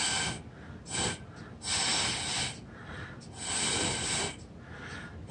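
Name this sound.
blowing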